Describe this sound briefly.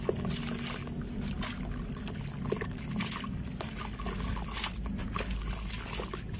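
Dry, gritty sand-cement lumps being crushed and crumbled by hand, with sand and crumbs trickling and splashing into water in a steel tub. Many small crackles run throughout.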